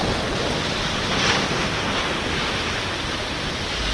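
Ocean surf washing against a rocky jetty, with a wave swelling about one and a half seconds in, and wind buffeting the microphone with a low rumble near the end.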